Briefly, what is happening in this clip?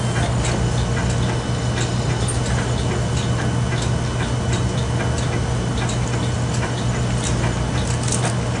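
A squirrel gnawing kernels off a corn cob: faint, irregular little clicks over a steady low hum.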